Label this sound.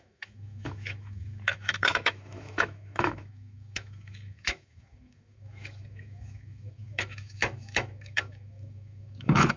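metal tools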